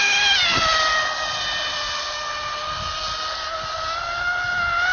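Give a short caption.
Radio-controlled F1 racing boat's motor running flat out with a high-pitched whine.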